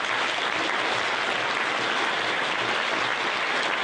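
Audience applauding: loud, steady clapping from a roomful of people.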